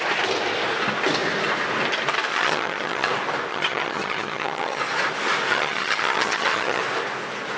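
Ice hockey in play: skates scraping the ice with sticks and puck clacking, a steady rush of noise broken by many sharp knocks.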